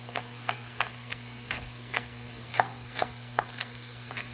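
A chef's knife chopping spring onion on a wooden chopping board: faint, irregular knocks, about two a second, over a low steady hum.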